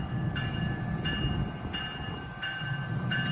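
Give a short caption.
NJ Transit electric locomotive standing on a bridge.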